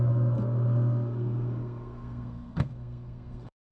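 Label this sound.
ice maker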